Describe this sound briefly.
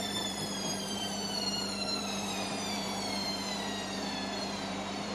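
Candy washing machine on its spin cycle, its motor whining over a steady hum.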